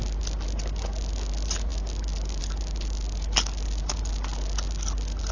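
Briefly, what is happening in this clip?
Hand-eating sounds: fingers gathering rice on a plate and soft mouth sounds.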